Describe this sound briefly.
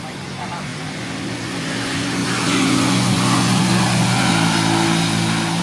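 Aircraft engine passing overhead.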